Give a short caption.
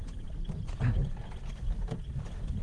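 Movement and handling noise while a light boat is carried overland: a steady low rumble on the microphone with scattered knocks and rustles.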